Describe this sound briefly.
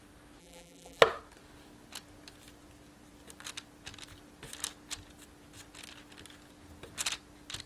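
Heavy balls of cookie dough set down on a parchment-lined metal baking tray.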